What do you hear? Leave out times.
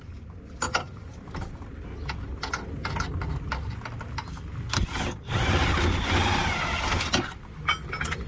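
Hammer blows ringing on the steel of a car's front hub and suspension arm.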